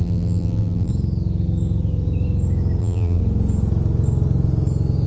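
Helicopter hovering or circling nearby, its rotor a steady, low, rapid chop that does not change. Birds chirp over it now and then.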